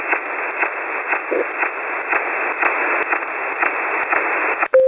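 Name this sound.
numbers station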